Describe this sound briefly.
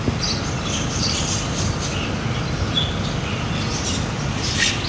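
Small birds chirping.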